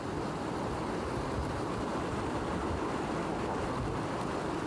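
Steady rushing of a shallow river flowing over stones.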